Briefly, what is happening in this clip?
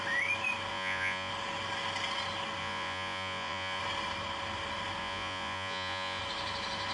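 Bachmann Class 37 model locomotive's DCC sound decoder playing its diesel engine running steadily, a low throb under a steady high whistle. Three short bursts of chirping come through over it.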